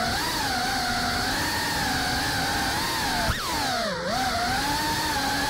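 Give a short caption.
FPV quadcopter's brushless motors whining loudly in flight, heard from the drone's own camera, the pitch wavering as the throttle changes.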